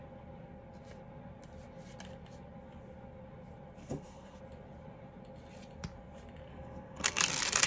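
A deck of oracle cards being handled and shuffled: a few soft clicks, then a loud, fast riffle of the deck lasting about a second near the end.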